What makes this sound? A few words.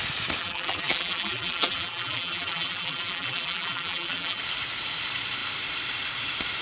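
hiss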